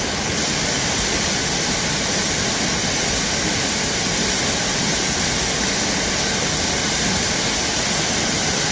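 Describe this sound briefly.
Small waterfall pouring into a rocky pool: a steady, unbroken rush of falling water.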